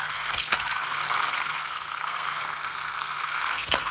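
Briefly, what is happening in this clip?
Battery-powered Glow Tracks toy race car running around its flexible plastic track: a steady whirring rattle of the small motor and wheels clattering over the track pieces, with two sharp clicks.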